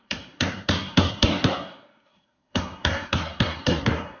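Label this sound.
hammer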